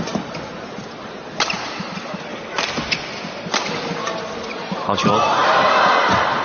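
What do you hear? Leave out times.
A badminton rally.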